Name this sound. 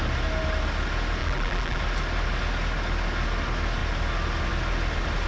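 truck engine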